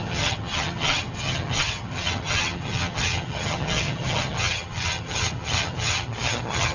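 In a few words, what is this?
wood rasp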